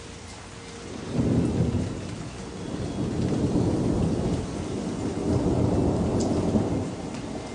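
Rain falling steadily, then a long roll of thunder about a second in: a low rumble that swells in several waves over some six seconds and eases near the end.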